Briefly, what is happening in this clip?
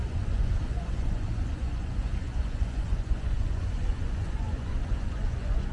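Steady outdoor city ambience: a low rumble of traffic under an even hiss of water from a fountain's jets splashing into its basin, with scattered voices of passers-by.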